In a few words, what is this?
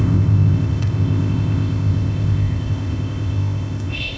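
rumble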